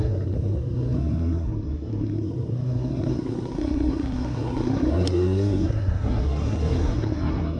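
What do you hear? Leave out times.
Suzuki DR-Z125L dirt bike's single-cylinder four-stroke engine running while ridden, its pitch rising and falling with the throttle.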